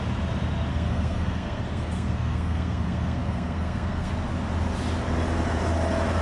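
Steady low engine rumble, getting somewhat louder in the last couple of seconds.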